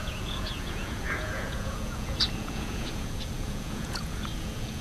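A few short, sharp bird chips and chirps over a low, steady outdoor rumble.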